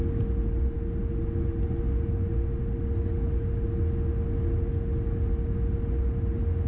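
Cabin noise inside a taxiing Airbus A220-100, with its Pratt & Whitney PW1500G geared turbofans at low taxi power: a steady hum over a constant low rumble.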